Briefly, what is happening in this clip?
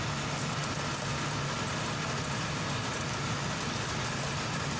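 Steady low mechanical hum, unchanging throughout, with a few faint sharp clicks.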